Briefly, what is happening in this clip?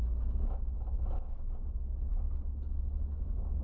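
Coach driving on the road, heard from inside near the driver's seat: a steady low engine and road rumble with scattered knocks and rattles.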